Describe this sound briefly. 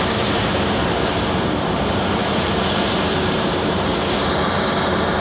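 Jet engines of an Airbus A320neo running steadily at taxi power, heard as an even, continuous rushing with a faint steady hum, and no sudden events.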